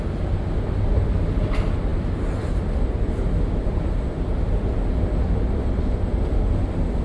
Fengyuan Station, Fengyuan District - At the station platform
At the station platform, Escalator, Station Message Broadcast, The train arrives